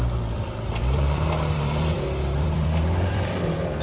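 Off-road 4x4 vehicle's engine running under load, its pitch shifting up and down and getting louder about a second in.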